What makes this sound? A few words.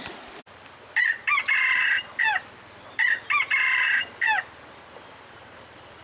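rooster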